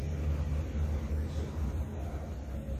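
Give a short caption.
A steady low rumble.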